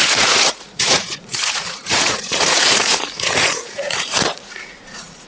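Thin black plastic wrapping crinkling and rustling in bursts as a bottle is pulled out of it, followed by a single sharp knock about four seconds in.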